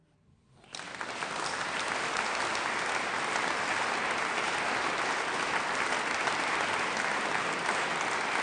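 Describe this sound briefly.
Audience applauding: dense, steady clapping from a large seated crowd.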